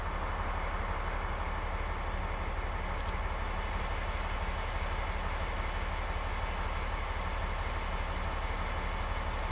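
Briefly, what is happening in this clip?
DB class 218 diesel-hydraulic locomotive idling at a standstill: a steady, even engine run.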